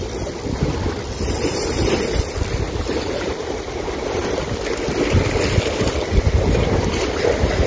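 Wind buffeting the microphone over the wash of sea water against jetty rocks, with no pitched sound.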